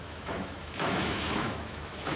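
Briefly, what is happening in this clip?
Scattered clicks, knocks and rustling of handling as a strand of Christmas string lights is wound onto an artificial Christmas tree.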